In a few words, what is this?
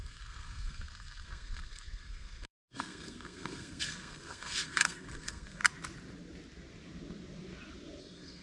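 footsteps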